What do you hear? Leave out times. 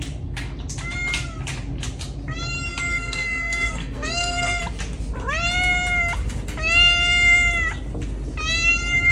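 Domestic cat meowing repeatedly.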